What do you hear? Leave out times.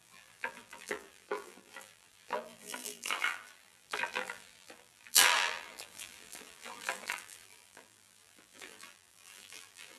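Irregular knocks and clatters of wooden pallet boards being worked loose and taken apart by hand, sharp strikes of varying loudness, some louder ones standing out among lighter taps.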